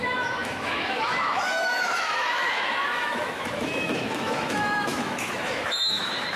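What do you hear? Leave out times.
Basketball game play on a gym's hardwood court: the ball bouncing, with sneakers squeaking and voices calling, all ringing in the large hall.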